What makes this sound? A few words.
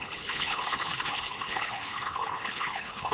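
running water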